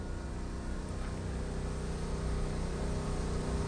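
Electric seat-tilt actuator of a Magic Mobility Extreme X8 power chair running steadily, a low motor hum, as the tilted seat is brought back toward upright.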